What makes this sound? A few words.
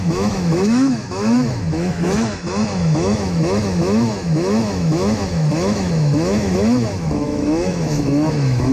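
snowmobile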